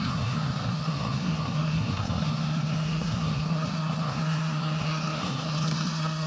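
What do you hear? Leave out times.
Honda 690 V-twin engine of a Breeze 420 hovercraft running steadily at cruising speed, driving its caged thrust propeller.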